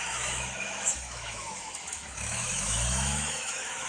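Farm tractor's diesel engine working as it pushes soil with its front blade; about two seconds in it revs up, rising in pitch to its loudest about three seconds in, then settles back.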